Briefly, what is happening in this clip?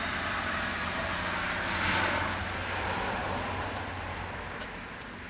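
A distant aircraft passing over.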